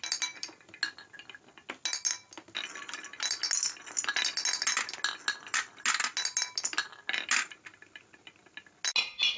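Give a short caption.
Glass marbles rolling down a wooden marble run.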